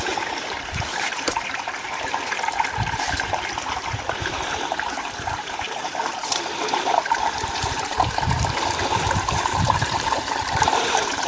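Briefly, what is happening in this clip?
Shallow river water trickling and gurgling over and around rocks, steady throughout.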